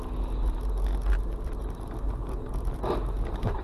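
Car running on the road, a steady low rumble of engine and tyre noise heard from inside the cabin, with two short knocks or rattles about half a second apart a little after three seconds in.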